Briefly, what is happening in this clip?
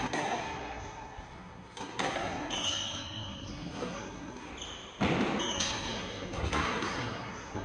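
Squash rally.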